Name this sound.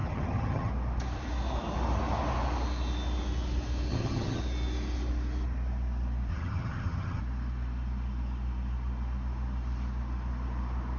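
bollard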